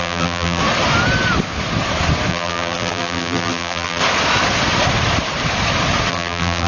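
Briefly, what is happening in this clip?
Splash-fountain jets spraying and pouring down onto a stone basin in a steady, loud rush of water, with wind rumbling on the microphone.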